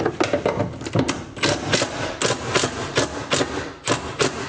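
Makita cordless impact driver on a long T30 bit, run in short trigger blips of about three a second to snug a bolt lightly into an aluminum bracket without stripping its threads.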